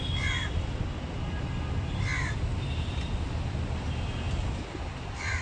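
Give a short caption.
Crows cawing repeatedly in short bursts of one to four harsh caws, about a dozen in all, over a steady low background rumble.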